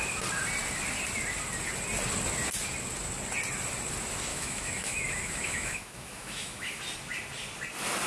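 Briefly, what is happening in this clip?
Outdoor ambience: a steady high insect drone with birds chirping, and a few sharp pops from the wood fire under the spit-roasting chicken.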